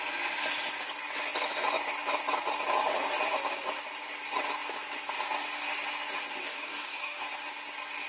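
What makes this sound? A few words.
fabric rustling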